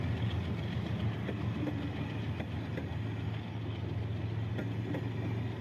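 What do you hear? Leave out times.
Double-headed GE and Henschel diesel-electric locomotives passing close under power.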